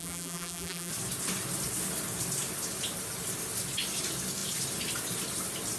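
Shower running steadily, its spray hitting hair and the tub, as hair is wet under it, with a few small splashes.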